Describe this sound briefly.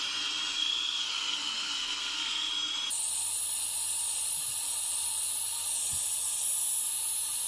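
B-tank air-acetylene brazing torch burning with a steady hiss, its flame lit for brazing a copper refrigerant line.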